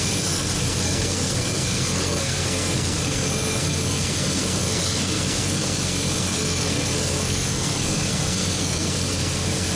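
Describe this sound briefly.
Jet aircraft engines running on the airfield apron.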